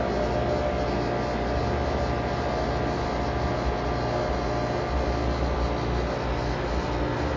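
Steady mechanical drone: a low rumble with several steady tones above it and a faint hiss, unchanging throughout.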